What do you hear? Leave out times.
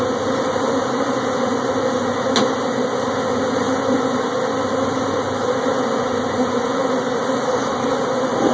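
Honey bees buzzing steadily around an open hive.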